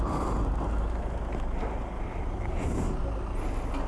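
Yamaha R1 inline-four motorcycle engine running low and steady while the bike rolls slowly, with two short hisses about half a second in and near the end.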